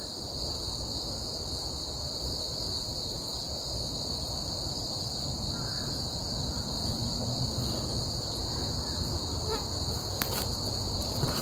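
Steady chorus of insects, a continuous high-pitched trilling drone, over a low rumble, with a couple of short clicks near the end.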